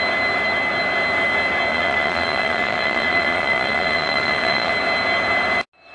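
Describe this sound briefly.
EMD WDG4 diesel-electric locomotives' 16-cylinder EMD 710 engines idling, with a steady high-pitched turbocharger whine over the engine's running noise.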